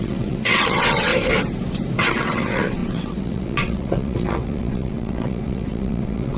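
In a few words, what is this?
dough kneading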